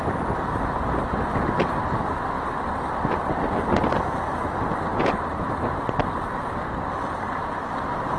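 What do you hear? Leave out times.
Steady road traffic noise mixed with wind on the microphone, heard from a moving bicycle, with a few sharp clicks scattered through.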